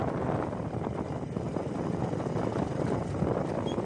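Wind buffeting the microphone of a handheld phone carried at a walk: a loud, steady, rough rumble with handling noise.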